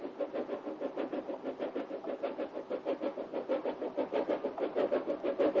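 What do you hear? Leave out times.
Small narrow-gauge steam tank locomotive working along.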